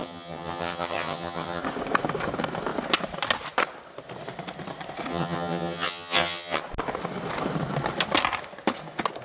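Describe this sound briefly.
Skateboard wheels rolling on smooth stone paving, broken by repeated sharp clacks of the board snapping and landing. Metal trucks scrape along a marble ledge during a grind.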